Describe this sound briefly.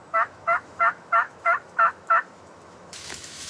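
Turkey yelping.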